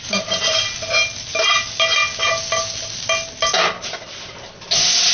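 Hot oil tadka with fried onions and dried red chillies sizzling quietly in thick haleem as a spoon stirs it in, with small scrapes. About four and a half seconds in, a loud steady hiss starts.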